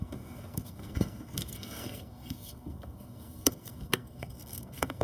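Scattered light clicks, taps and scrapes of hands and tools handling parts in a car's engine bay, with a short rubbing scrape about one and a half seconds in and a sharper click about three and a half seconds in.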